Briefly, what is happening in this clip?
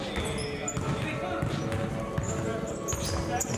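A basketball bouncing again and again on a hardwood gym floor, mixed with players' indistinct voices, in the echo of a large gymnasium.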